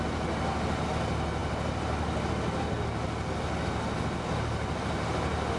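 Passenger boat's engine running steadily under way, a constant low drone with no change in speed.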